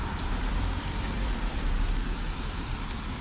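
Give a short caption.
Street traffic.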